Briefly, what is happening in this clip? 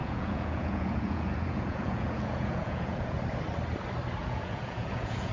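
John Deere 700K crawler dozer's diesel engine idling steadily, a constant low hum.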